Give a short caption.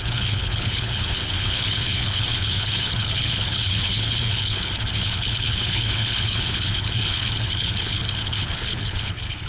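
Royal Enfield Himalayan's single-cylinder engine running steadily at riding speed, with road and wind noise.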